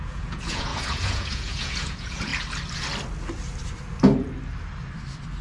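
Water poured from a jug into a stainless steel pan for a couple of seconds. A little after that comes a single sharp knock, the wooden yardstick striking the metal pan as the water depth is measured.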